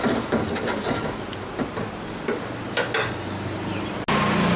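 A wooden spatula stirring sugar water in a stainless steel pot, with light scattered taps and scrapes of wood against the metal. About four seconds in the sound cuts to a steady low hum.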